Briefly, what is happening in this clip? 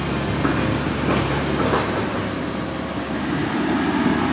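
Diesel engine running steadily as a six-wheel dump truck drives off.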